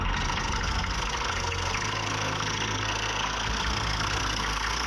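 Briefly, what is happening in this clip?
Tractor diesel engine running steadily while driving, heard close up from the seat, with a fast, even ticking of its firing strokes; its low note steps up and down slightly a few times.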